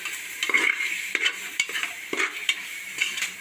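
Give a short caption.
Prawn masala sizzling in a pressure cooker while a metal spoon stirs it. The spoon scrapes and knocks against the pot at irregular intervals.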